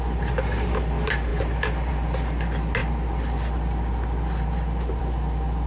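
Plastic spatulas scraping and tapping on the frozen metal plate of a home ice-cream pan, chopping a freezing cream mixture: a few sharp clicks about a second and a half, one and a half and two and a half seconds in, over a steady low hum.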